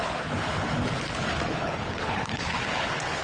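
Ice hockey arena sound during live play: a steady wash of arena noise with skates on the ice, broken by a few sharp clicks of sticks and puck.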